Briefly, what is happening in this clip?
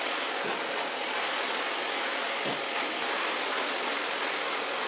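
Bagless canister vacuum cleaner running steadily as its floor head is pushed over a rug and a tiled floor. Scattered sharp clicks and knocks sound over the motor.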